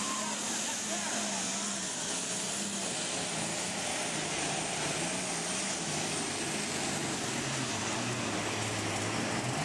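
A modified pulling tractor of about 2,800 horsepower running flat out under load as it drags the pulling sled, a loud steady roar with a high whine over it. Its engine note drops lower over the last few seconds.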